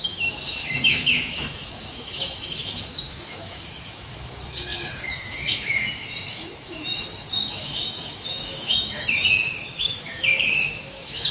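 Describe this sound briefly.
Small birds chirping and calling, many short high notes overlapping one another.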